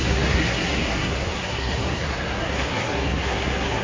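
Street traffic: the steady low rumble and hum of vehicles on the road.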